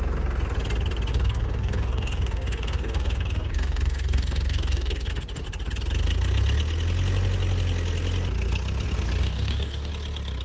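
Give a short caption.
Diesel tractor engine running steadily at idle, a low, even chugging.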